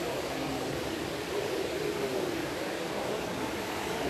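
Cave pool hall ambience: a steady rush of water with the indistinct murmur of bathers' voices.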